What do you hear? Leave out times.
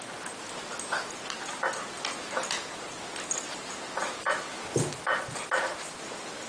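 A dog nudging tennis balls around in a metal muffin tin: scattered light clicks and knocks of the balls and the tin.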